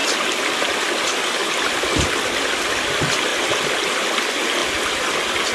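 Shallow river water running over a rocky bar, a steady rushing, with two soft low knocks about two and three seconds in.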